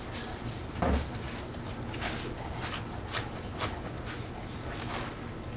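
Long-handled car-wash brush scrubbing against a Toyota's front bumper and grille in short, irregular strokes, with one sharp knock about a second in.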